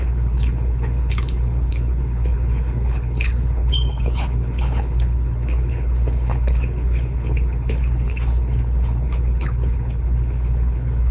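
A person chewing and eating a mouthful of baked chicken and rice, with scattered small clicks and a louder rustle near the end, over a steady low hum.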